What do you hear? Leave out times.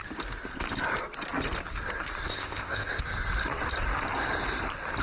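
Electric mountain bike riding down a forest trail: knobby tyres rolling over dirt, leaves and roots, with irregular clicks and knocks as the bike rattles over bumps, over a low rumble.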